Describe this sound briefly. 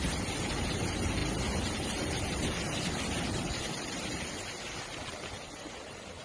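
Freight train of open wagons running at speed through floodwater over the tracks.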